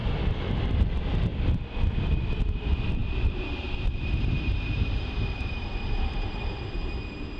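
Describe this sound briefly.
Loud, steady rumble of an underground rail station with trains running.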